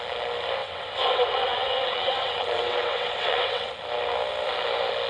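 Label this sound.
radio static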